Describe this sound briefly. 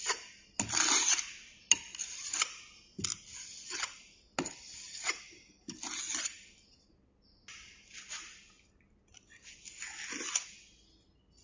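Hand trowel scraping and smoothing the surface of moulding sand in a moulding box: a string of short, irregular scraping strokes with a few light clicks.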